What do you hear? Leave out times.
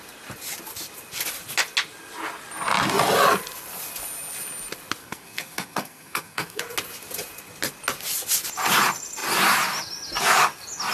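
Handling of a stone hand mill and rice grains: short rustling scrapes.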